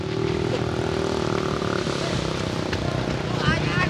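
An engine running steadily at a constant pitch over a broad rumbling noise, with faint shouting near the end.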